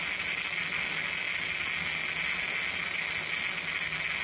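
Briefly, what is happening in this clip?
MIG/MAG gas-shielded welding arc laying a continuous bead on steel, running loud and steady without a break.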